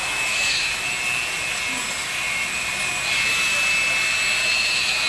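A steady machine drone: an even hiss with a thin, constant high whine running through it, a little louder from about three seconds in.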